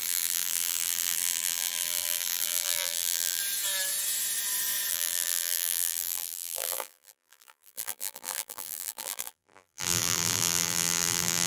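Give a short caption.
Light knocks and handling of plywood on a workbench.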